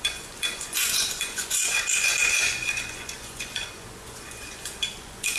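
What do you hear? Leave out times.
A steel knife and fork cutting a steak on a ceramic plate.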